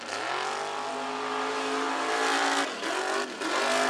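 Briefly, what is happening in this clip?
Mega mud truck's engine revving hard under load.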